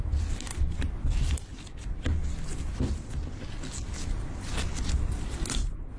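Hands folding and squeezing clear slime mixed with loose glitter: irregular sticky clicks and pops over a low thudding of the slime being pressed against the board.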